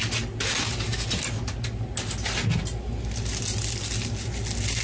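Crisp fried onions being crumbled by hand over a pot, with irregular crinkling and crackling over a steady low hum and one soft thud about two and a half seconds in.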